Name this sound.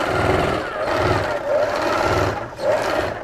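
sewing machine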